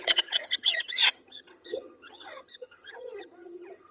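A female francolin (teetar) squawking as a hand grabs it, with scuffling in the dirt. The calls are loud and rapid for about the first second and a half, then softer, lower calls continue.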